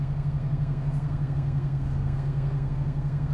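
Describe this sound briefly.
1996 Hino Blue Ribbon city bus heard from inside.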